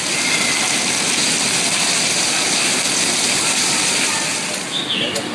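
A steady, even rushing hiss that fades away about four and a half seconds in, with faint voices beneath it and a couple of sharp clicks near the end.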